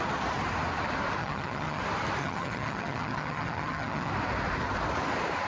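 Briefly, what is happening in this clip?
Steady roar of freeway traffic.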